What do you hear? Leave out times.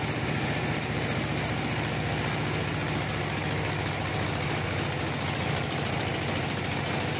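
Band sawmill running steadily as its blade cuts a slab from a teak log.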